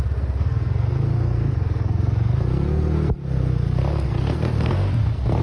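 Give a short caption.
EGL 300 dirt bike's engine running and revving as it is ridden through snow, its pitch rising and falling with the throttle.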